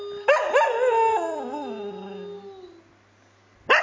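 Cocker spaniel howling and barking. A held howl breaks into two sharp barks about half a second in, then a wavering howl slides down in pitch and dies away by about three seconds, and one more bark comes near the end.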